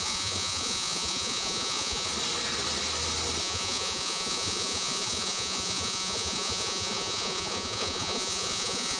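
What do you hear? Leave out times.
Large sawmill band saw cutting along a mahogany slab, a steady high hiss with a thin whine through it; the highest part of the hiss drops away briefly a few times.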